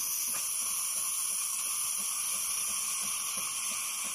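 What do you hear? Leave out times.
Espresso machine steam wand hissing as it blows steam into a glass of water.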